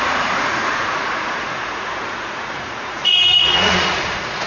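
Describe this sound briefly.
2008 Dodge Viper SRT-10 ACR's 8.4-litre V10 pulling away under modest acceleration.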